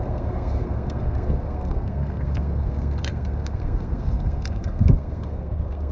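River water running and lapping around a landing net held in the current, with many small splashes and drips over a low steady rumble. A dull thump about four and a half seconds in.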